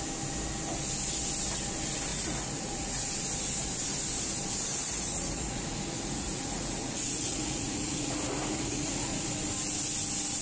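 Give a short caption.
CNC vertical machining centre milling a small metal part with an end mill: the spindle runs with a steady whine while the cutter works.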